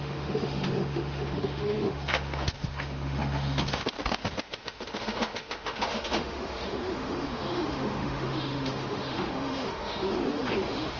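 Pomeranian pouter pigeons cooing over one another, with scattered wing flaps and clatters. A steady low hum stops about three and a half seconds in.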